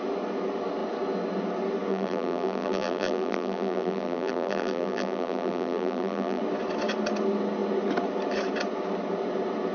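Steady room hum with several light clicks and taps of small metal parts being handled: a long bolt and the aluminium bracket at a CNC router's ball-screw nut.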